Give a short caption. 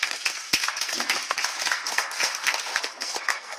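A small group applauding, with one pair of hands clapping close by.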